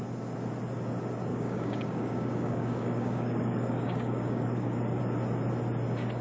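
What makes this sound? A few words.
hum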